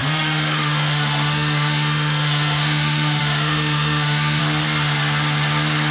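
A small motor spinning up within a fraction of a second, then running at a steady pitch with a hum and a hiss.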